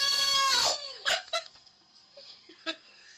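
A woman's high, sustained howling wail in imitation of a dog crying, held on one pitch for about a second and a half before dropping off, followed by a couple of short yelps. A burst of laughter starts right at the end.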